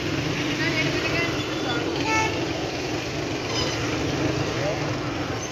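Busy street traffic: motorcycles and auto-rickshaws running past close by, with a steady mix of engine and road noise and scattered voices. A brief horn beep sounds about two seconds in.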